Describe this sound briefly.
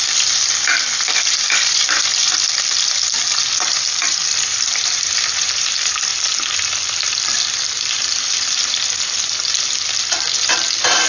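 Sliced onions and green chillies sizzling steadily in hot oil in a nonstick kadai, frying toward brown, with a spatula scraping and clicking against the pan now and then.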